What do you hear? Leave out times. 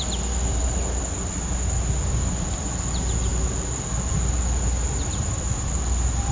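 A steady, high-pitched chorus of insects, one unbroken tone, over an uneven low rumble.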